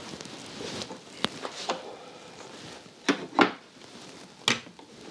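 Sharp wooden clicks and knocks, scattered and single, loudest as a pair about three seconds in, from hands turning the wooden wheel dials of a cabinet's strongbox-style locking mechanism.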